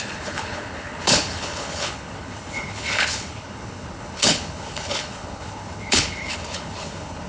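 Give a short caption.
A spade digging a planting hole in garden soil.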